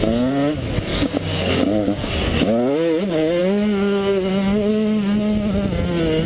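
Motocross bike engine at racing pace, its note rising and falling with the throttle, then climbing about two and a half seconds in and holding steady at high revs before a short drop near the end.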